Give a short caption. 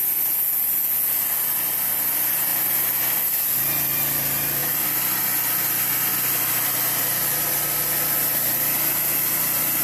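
Portable band sawmill's engine running steadily while the band blade saws a cedar cant into boards.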